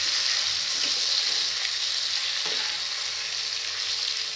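Onions, capsicum and tomatoes frying in oil with a steady sizzle while a spatula stirs them around the pan, with a few faint scrapes.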